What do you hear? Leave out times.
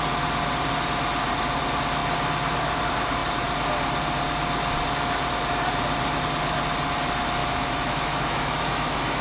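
Engine running at a constant speed: an even drone with a steady whine over it that never changes.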